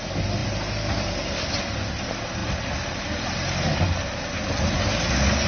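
4WD ute's engine working under load as it crawls through a deep, muddy rut, its revs rising and falling and climbing near the end.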